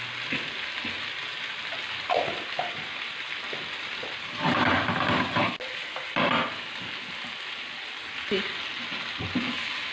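Chicken pieces sizzling steadily in hot oil in a frying pan. About halfway through, the pan is shaken and tossed, giving two loud bouts of pieces clattering and sliding in the pan, and near the end a wooden spatula scrapes through them.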